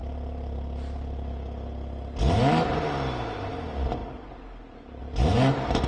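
Toyota GR Supra's 3.0-litre turbocharged inline-six through a catless Fi Exhaust valvetronic system. It idles steadily, then is blipped twice: a sharp rev up and back down about two seconds in and another near the end. Each blip is followed by crackling as the revs fall.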